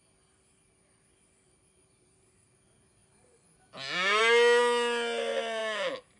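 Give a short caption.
A young calf mooing.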